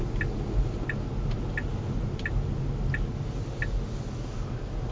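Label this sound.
turn signal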